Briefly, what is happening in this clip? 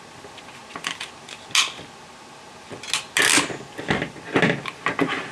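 Hand crimp tool squeezing an F connector onto coaxial cable.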